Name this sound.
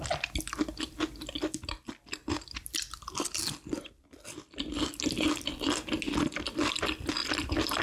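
person eating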